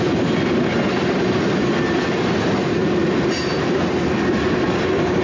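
Freight train of tank cars and a covered hopper rolling past at speed: a loud, steady rumble of steel wheels on rail with a constant low hum. A brief high-pitched wheel squeal comes a little under 3.5 seconds in.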